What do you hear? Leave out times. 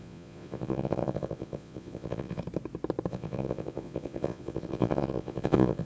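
Spiky massage ball rolled by hand across a wooden board, its spikes tapping the wood in a fast, even patter.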